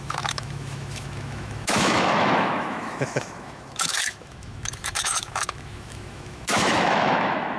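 Two shots from a Chiappa 1887 lever-action 12-gauge shotgun, about five seconds apart, each trailing off in a long echo. Sharp metallic clicks of the lever action being worked come before the first shot and between the two.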